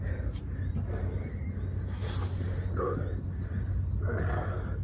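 Heavy breathing from a man winded after a set of jump squats, with a few sharp, loud exhales.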